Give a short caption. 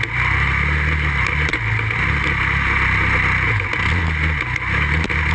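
2008 Kawasaki 450 dirt bike's single-cylinder four-stroke engine heard from a camera on the back of the bike, running hard through sand. Its pitch rises and falls with the throttle.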